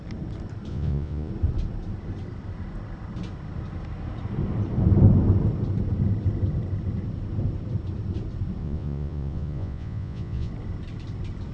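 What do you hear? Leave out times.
Thunder rumbling.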